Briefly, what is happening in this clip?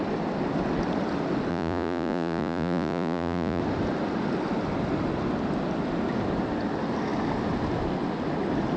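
Steady rushing of the Truckee River as fast water runs over boulders in shallow riffles.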